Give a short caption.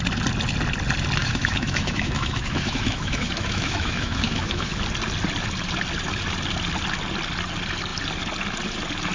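Spring water pouring steadily from a hose spout and splashing into a shallow pool, with a soft plastic water bottle held under the stream and filling.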